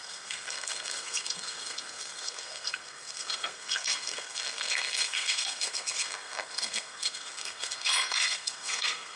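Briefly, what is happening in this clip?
Loose bicycle chain and a metal bar clamp being handled and fitted around a bicycle cassette: irregular metallic clinks and rattles.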